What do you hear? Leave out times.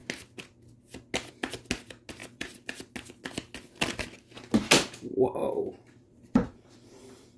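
Tarot deck being shuffled by hand.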